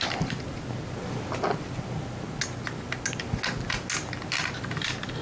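Hands handling a grey plastic piece holding small hardware: a scatter of faint, irregular clicks and light rattles.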